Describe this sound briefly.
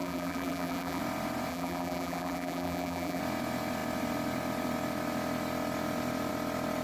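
Porter-Cable 6-gallon oil-free pancake air compressor running steadily, its motor and pump building pressure in the tank. It runs on a 2000-watt power inverter fed from a car battery.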